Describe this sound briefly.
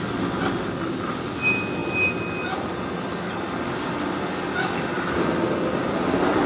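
Crane machinery working a hydraulic grab that holds a concrete tetrapod: a steady mechanical drone with held whining tones.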